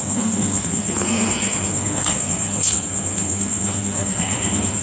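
A few sharp clicks of ice and glass as a glass mug packed with ice cubes and tea is handled and lifted. Under them runs a steady, high-pitched trill.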